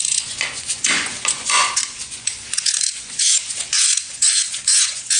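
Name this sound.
ratchet wrench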